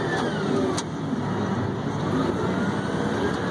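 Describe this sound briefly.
Haul truck's diesel engine running as the truck drives, heard from inside the cab.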